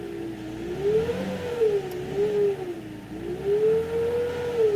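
A high whine from the 2005 Nissan Maxima's engine bay, its pitch rising and falling repeatedly as the engine is revved. The owner takes the whine for a failing alternator.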